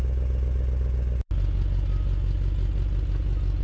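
2018 Ram Power Wagon's 6.4-litre HEMI V8 idling through a newly fitted Magnaflow cat-back exhaust: a steady, low exhaust note. A split-second break in the sound comes about one and a half seconds in.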